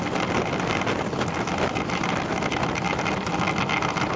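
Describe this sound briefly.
Steady wind rush over the microphone and rolling rumble from a bicycle riding along a tarmac lane.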